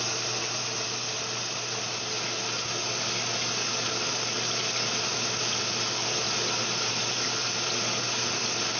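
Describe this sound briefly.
Front-loading washing machine during a wash cycle.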